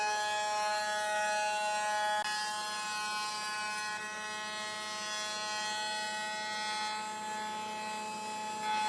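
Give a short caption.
Woodworking power tools running with a steady whine of several held tones.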